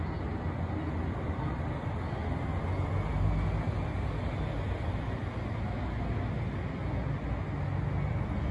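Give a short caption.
JR Hokkaido KiHa 283 series diesel multiple unit pulling out under power, its underfloor diesel engines running loudly as the cars roll past, with wheels on the rails.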